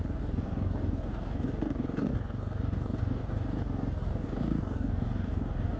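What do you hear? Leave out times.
Dirt bike engine running at fairly steady revs as the bike rides over a rocky trail.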